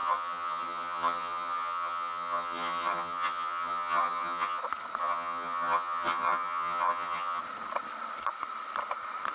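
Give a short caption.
Storm wind heard muffled through a sealed waterproof action-camera housing.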